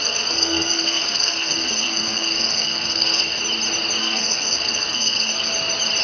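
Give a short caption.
Crickets trilling steadily, several overlapping high, pulsing chirr lines.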